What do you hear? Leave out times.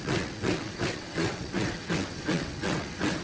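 Steam locomotive working along the track.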